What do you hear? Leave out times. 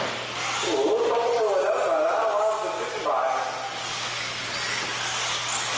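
Radio-controlled 4WD buggies running on an indoor dirt track: a dense high motor and tyre noise, with a voice speaking in several stretches over a steady low hum.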